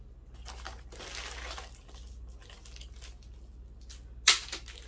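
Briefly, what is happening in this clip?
A brown paper bag and the small plastic bags of screws inside it crinkling and rustling as they are handled.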